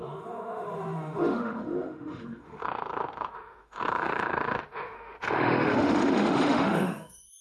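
A series of about five loud wild-animal roars, the last one the longest and loudest. A bright rising chime begins near the end.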